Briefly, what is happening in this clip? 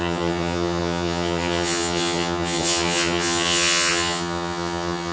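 A boat's engine running with a steady hum as the boat tows trawl nets, over the rush of water in its wake.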